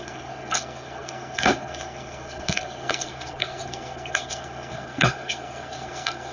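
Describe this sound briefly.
Stiff chromium trading cards being handled and flipped one by one.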